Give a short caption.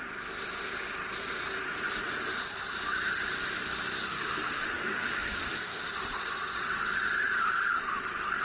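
Go-kart engine running at racing speed, heard from a camera mounted on the kart, a high-pitched whine that swells and fades as the kart works through the corners.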